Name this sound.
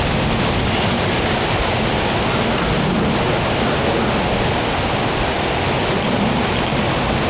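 wind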